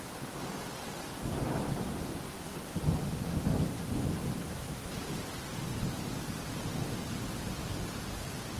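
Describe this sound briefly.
Several long rolls of thunder over a steady hiss of rain.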